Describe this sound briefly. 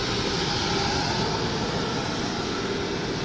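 Galvo laser cutting machine running: a steady whirring hum with several steady tones.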